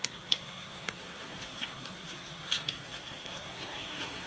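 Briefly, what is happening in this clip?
Chewing sounds from someone eating raw shrimp.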